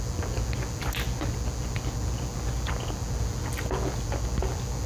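Close-miked eating sounds of someone chewing Chapaguri noodles: scattered small wet mouth clicks, with a sharper click about a second in and another near four seconds.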